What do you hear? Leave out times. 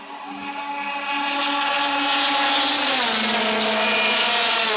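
Race car engine approaching and growing louder.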